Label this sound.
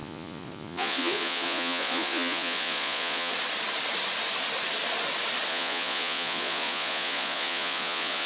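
waterfall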